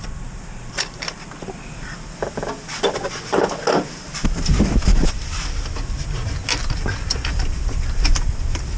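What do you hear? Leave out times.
Irregular metallic clicks and clinks, with rustling and bumping from gloved hands handling engine parts and hand tools.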